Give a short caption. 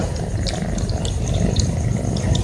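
Kitten eating dry cat kibble: scattered small sharp crunches over a steady low background rumble.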